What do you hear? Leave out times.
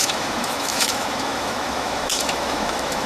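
Spring-loaded bonsai pruning scissors snipping Lebanon cedar twigs.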